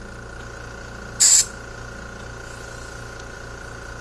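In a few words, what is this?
air blow gun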